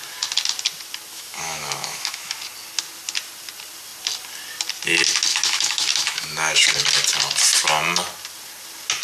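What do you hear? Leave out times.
Typing on a computer keyboard in quick runs of keystrokes.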